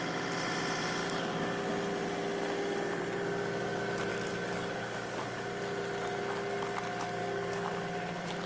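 Bobcat T300 compact track loader's diesel engine running steadily while the loader drives with a car on its forks.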